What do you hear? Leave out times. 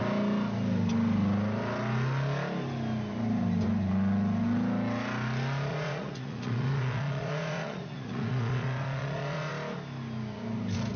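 A diesel engine from a LaFrance fire truck, fitted in a 1977 GMC 7800, heard from inside the cab as it pulls through the gears. The engine note climbs, falls at each gear change, and climbs again several times.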